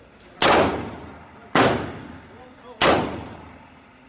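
Three handgun shots, evenly spaced a little over a second apart, each ringing on in the echo of an indoor range.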